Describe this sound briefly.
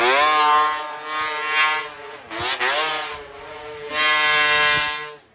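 Vintage two-stroke snowmobile engine revving hard through deep powder, its pitch dipping and climbing again several times as the throttle is worked.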